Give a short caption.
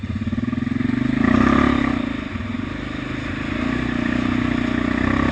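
ATV engine running as it is ridden along a rough trail.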